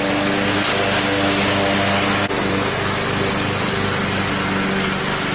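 Troy-Bilt riding lawn mower's engine running steadily while mowing. There is a brief break about halfway in, after which the mower is a little quieter as it heads away.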